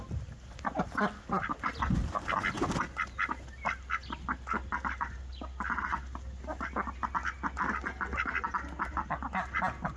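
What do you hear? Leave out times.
Small flock of domestic ducks, Indian Runners among them, quacking in quick chattering runs of calls that come and go.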